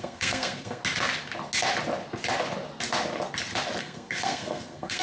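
A hand tossing and scooping oil-coated cut vegetables in a plastic basin. It makes a series of short, wet clattering rustles, about seven or eight of them, roughly one every two-thirds of a second.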